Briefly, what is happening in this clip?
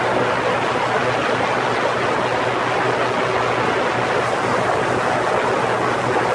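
Industrial ultrasonic cleaning tank running.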